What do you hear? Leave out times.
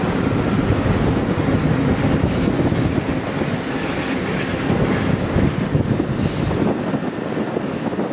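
Bilevel passenger train in Amtrak California livery, led by a diesel locomotive, running past on the track with a steady rumble of wheels on rail.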